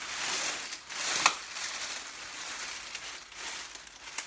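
Inflated plastic air-pillow packaging worn as a suit, crinkling and rustling as the wearer moves and poses, with a sharp crackle about one and a half seconds in.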